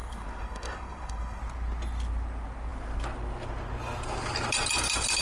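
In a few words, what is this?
metal jingling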